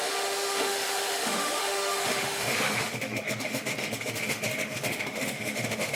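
A car engine idling, with the low rumble growing stronger about two and a half seconds in.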